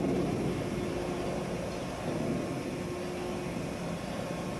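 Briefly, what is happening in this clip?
Hydraulic power unit of a 150-ton Kongo forging press running as the press slide lowers slowly, a steady mechanical hum with a held higher tone.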